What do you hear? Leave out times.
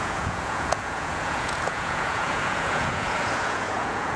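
Freight train of autorack cars rolling past, a steady rumble of wheels on rail heard from a distance, with a few sharp clicks.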